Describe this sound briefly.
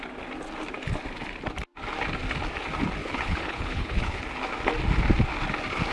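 Wind buffeting the microphone during a mountain bike ride, over a steady rushing noise.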